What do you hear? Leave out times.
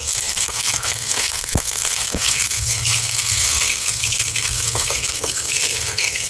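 Dry grass being crumpled and twisted by hand into a tinder bundle.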